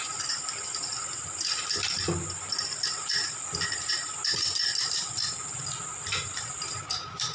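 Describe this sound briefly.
Stainless steel idli mould plates clinking and tapping lightly as oil is rubbed into the cups by hand.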